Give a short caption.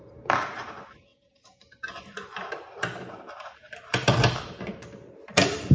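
Key working the keyed lock of a Billconch A1 steel gun safe: a run of small metallic clicks and scrapes.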